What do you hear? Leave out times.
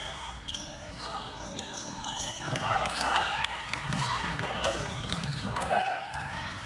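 Indistinct voices calling and shouting in an echoing gymnasium, with a basketball bouncing on the court.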